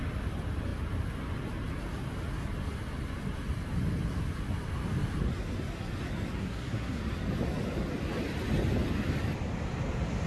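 Heavy sea surf breaking and crashing over a rocky shore in a continuous wash, with wind rumbling on the microphone. It grows louder near the end as a wave breaks close by.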